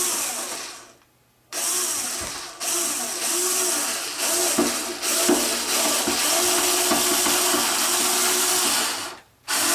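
Cordless electric screwdriver motor whining as it drives a screw into a model airplane's fuselage. It runs in starts and stops: a short run, a pause, a long run of several seconds with brief dips, then another start near the end.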